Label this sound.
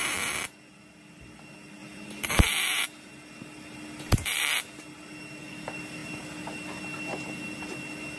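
welder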